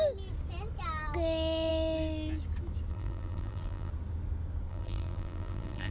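A child's voice inside a car: a few short vocal sounds, then one steady sung note held for just over a second, all over the constant low rumble of the car cabin. For the last few seconds only the cabin rumble remains.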